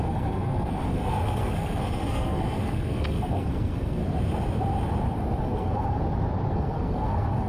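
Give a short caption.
Loud, steady rush of wind over the camera microphone mixed with a snowboard sliding and hissing through powder snow on the way downhill.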